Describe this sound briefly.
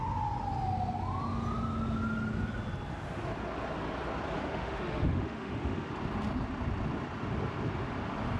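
Emergency vehicle siren in city traffic. It opens with a slow wail.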